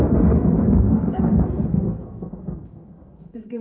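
Loud thunder rumbling, then fading away over about three seconds.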